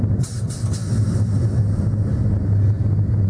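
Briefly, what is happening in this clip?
Train running along the line, heard inside the locomotive's cab: a loud, steady low hum from the locomotive with rumbling wheel and rail noise and scattered sharp clicks.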